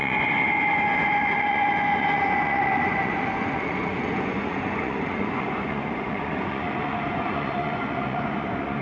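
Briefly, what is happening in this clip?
Jet aircraft engine noise.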